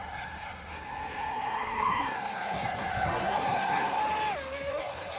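Traxxas Spartan RC boat's brushless motor whining at speed over the hiss of the hull through the water. The pitch climbs about one and a half seconds in, drops near the end as the throttle eases, then comes back up.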